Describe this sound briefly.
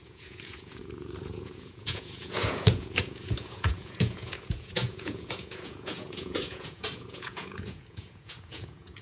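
Orange tabby cat purring steadily, with scattered rustles and knocks from movement close to the microphone.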